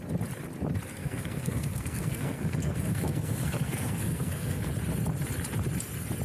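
Mountain bike riding over a rough trail: a steady rumble of tyres and wind buffeting the microphone, with small scattered rattling knocks.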